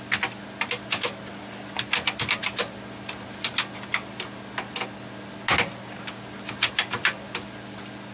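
Typing on an Amstrad CPC 464's keyboard: irregular keystroke clicks, some in quick runs, with one much louder key clack about five and a half seconds in. A faint steady hum runs underneath.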